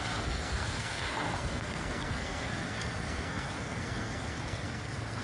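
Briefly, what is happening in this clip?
Gusty wind with rain falling.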